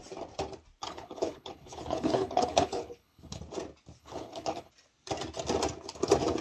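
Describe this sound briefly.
Hands rummaging through a basket of empty plastic Scentsy wax-bar packs: a dense, fast rattling and crinkling of plastic, coming in several stretches with short pauses.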